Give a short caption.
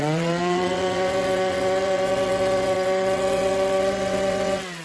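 A backpack two-stroke brush cutter engine, its oil-clogged muffler just burnt clean, catches and idles.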